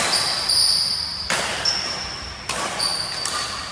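Badminton rackets striking the shuttlecock in a doubles rally, about one sharp hit every second or so, echoing in a large sports hall, with short high squeaks of shoes on the court floor between shots.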